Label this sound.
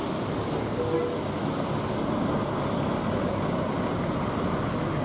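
bus engine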